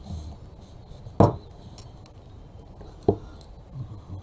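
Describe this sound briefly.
Hand-crafting sounds on a hard work surface: light rustling and small taps as a rag is worked over a stained wooden piece.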